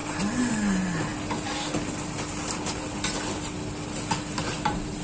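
A metal spatula stirring and turning fish in thick sauce in a steel wok, with a few sharp clicks and scrapes of the spatula against the pan over a steady low hum.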